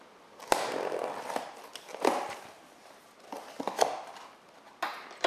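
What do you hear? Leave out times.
Packing tape on a cardboard box being slit and the cardboard flaps pulled open: a run of sharp rips and scrapes of tape and cardboard, about half a dozen in all.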